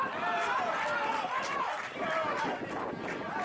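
Several men's voices shouting on a football pitch during play in front of the goal.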